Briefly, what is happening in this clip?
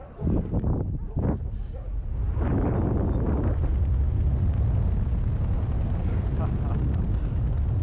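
Wind rushing over a helmet camera's microphone in wingsuit flight, loud and steady.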